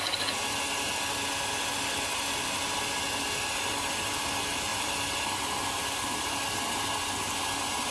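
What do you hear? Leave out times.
Belt grinder running with a steel knife blank held against the abrasive belt.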